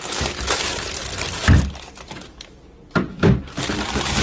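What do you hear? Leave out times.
Thin clear plastic bags crinkling and tearing as they are handled and pulled open, with several knocks on the tabletop.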